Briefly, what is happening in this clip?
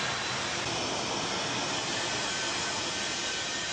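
Steady, even rushing noise like a heavy hiss, with no separate knocks, tones or rhythm in it.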